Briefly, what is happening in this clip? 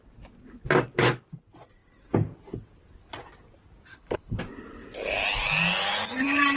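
Handling clicks and knocks as a sanding drum is fitted to a rotary tool.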